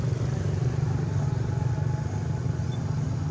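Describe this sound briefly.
A motor vehicle's engine running steadily, a low hum that slowly grows fainter.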